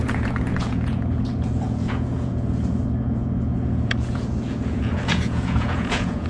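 A steady low hum of room background, with a few light clicks and handling noises from small items on a desk, the loudest about three and a half, five and five and a half seconds in.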